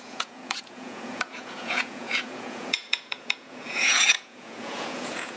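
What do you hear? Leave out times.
Metal spoon clicking and scraping against a small stainless steel tin and a plate as a thick white sauce is stirred, scooped and spread.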